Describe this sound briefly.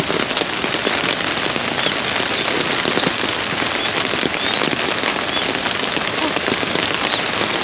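Steady rain, with many separate sharp drop hits throughout.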